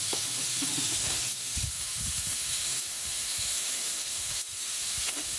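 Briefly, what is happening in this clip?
Diced potatoes frying in a large aluminium pot, sizzling steadily, while a long wooden paddle stirs them and now and then knocks and scrapes against the pot.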